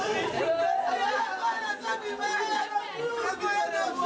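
Several voices talking and calling out over one another at once, the voices overlapping with no pause.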